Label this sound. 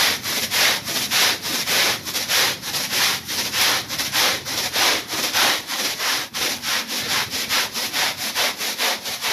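scrub brush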